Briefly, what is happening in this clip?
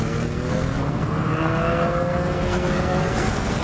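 Yamaha MT-03 motorcycle engine heard from the rider's seat, accelerating hard on the open road. It rises in pitch, drops back and climbs again several times as the rider opens the throttle, changes gear and eases off.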